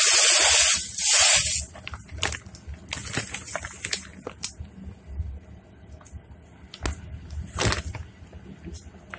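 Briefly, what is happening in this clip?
Hands working at a stainless steel kitchen sink: a series of irregular noisy bursts of rustling and splashing.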